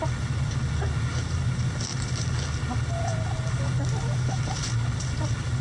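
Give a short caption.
Backyard hens clucking softly as they forage.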